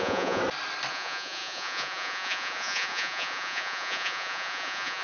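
Canister vacuum cleaner running steadily on a hard floor, then the sound drops abruptly about half a second in to a much quieter, thin hum with scattered clicks and taps.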